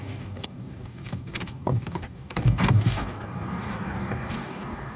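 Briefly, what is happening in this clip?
Car engine idling inside the cabin, a steady low hum.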